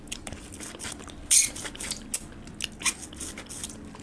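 Close-miked mouth sounds of biting and chewing curried chicken leg meat off the bone: many wet smacks and clicks, with one louder crunch about one and a half seconds in.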